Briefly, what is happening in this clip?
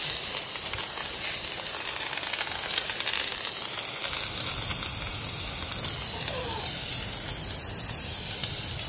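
Garden hose spraying water onto a tire: a short burst.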